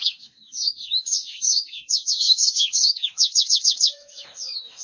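Canary singing: a continuous run of quick, high chirps and whistled notes, with a fast trill of repeated sweeping notes in the middle.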